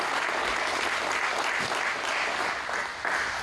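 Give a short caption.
Audience applauding.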